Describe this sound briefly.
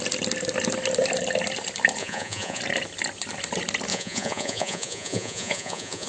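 Hand-made soundscape of water sounds: irregular drips and plinks with pouring and trickling liquid, made with classroom materials to imitate an underwater sea scene.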